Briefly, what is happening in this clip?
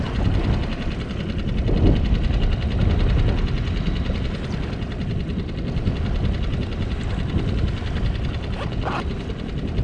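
Wind buffeting the microphone on open water, an uneven low rumble that swells and eases.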